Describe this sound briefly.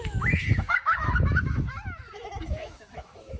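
Young children shouting and shrieking as they play, with several high squeals.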